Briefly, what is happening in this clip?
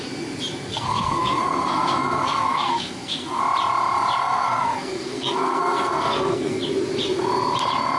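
Birds calling.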